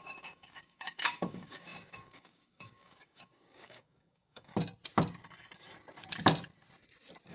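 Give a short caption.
Metal clinks, scrapes and rubbing in short, irregular bursts as a front brake caliper is worked off its rotor and hung on a caliper hook.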